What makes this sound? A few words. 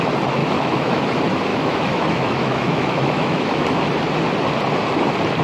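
stream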